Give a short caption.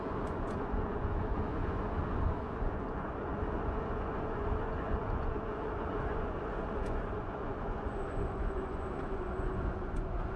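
Riding an e-bike: steady wind and road noise rushing over the microphone, with a steady hum held throughout.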